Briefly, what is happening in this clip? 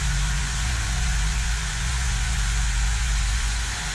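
Corded electric carving knife running steadily as its reciprocating blades saw through gun-case foam: a loud motor hum with a hiss over it.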